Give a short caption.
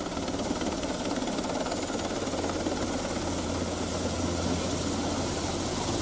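Helicopter running loud and steady, with a low hum and a high whine.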